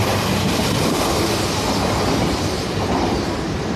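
An Odakyu 8000 series electric train running out of the platform past the listener, its running noise slowly fading as it pulls away.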